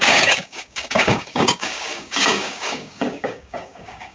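Workshop handling noise: a short loud burst of noise at the start, then scattered clicks, knocks and scraping as a cordless drill and hand tools are handled and set down on the workbench around a steering rack held in a vise.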